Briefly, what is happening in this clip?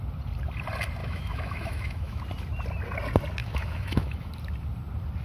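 Shallow seawater lapping and sloshing around a man wading chest-deep, with a steady low wind rumble on the microphone.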